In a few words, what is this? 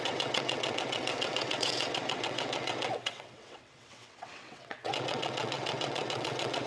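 sewing machine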